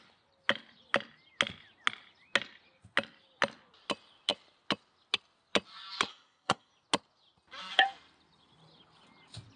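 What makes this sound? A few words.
hatchet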